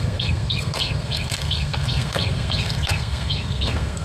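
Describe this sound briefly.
Crisp snapping and crackling of broccoli leaf stalks being broken and trimmed by hand, in irregular sharp snaps. Birds chirp in the background.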